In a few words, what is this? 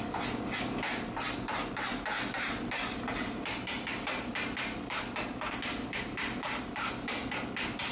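fork and pan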